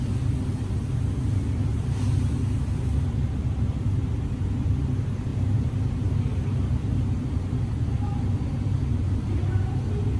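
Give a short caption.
Steady low drone of workshop machinery running without a break, with faint voices in the background.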